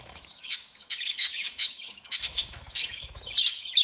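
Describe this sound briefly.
A flock of budgerigars chattering, with many short high chirps and squawks overlapping without a break. A few brief low rumbles sound beneath them.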